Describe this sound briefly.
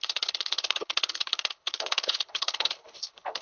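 Felting needle stabbing rapidly through loose wool roving into a foam pad: quick runs of crisp, scratchy pokes with short pauses between runs.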